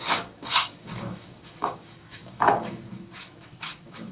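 Dry breadcrumbs rustling and crunching as hands sprinkle them over a chicken finger and press it into a plastic tub of crumbs: a string of short, soft, scratchy rustles, the loudest about two-thirds of the way through.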